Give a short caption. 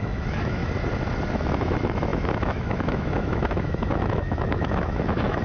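Motorcycle engine running while riding, under heavy wind noise on the microphone.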